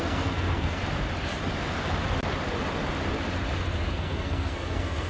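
Wind buffeting the microphone: a steady low rumble, with sea surf washing over the breakwater rocks beneath it.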